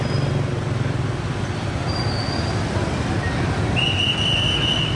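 Steady street traffic noise from motorbike engines running and passing close by. A high squeal lasting about a second starts about four seconds in.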